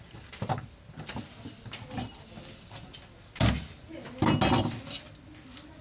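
A cleaver and knife knocking and clinking on a wooden table while a large fish is cut up. There is a light knock about half a second in, one loud chop about three and a half seconds in and a short clatter of metal tools a second later.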